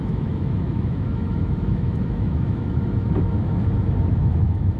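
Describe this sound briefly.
Airbus A320 cabin noise heard from a window seat over the wing during descent: a steady low rush of engine and airflow noise.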